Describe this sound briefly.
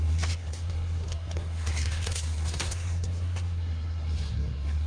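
A steady low motor hum drones throughout.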